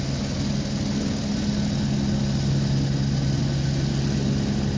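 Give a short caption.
Eurocopter AS355 F2 Ecureuil 2 TwinStar helicopter in flight: the steady beat of the main rotor under the high whine of its twin turboshaft engines.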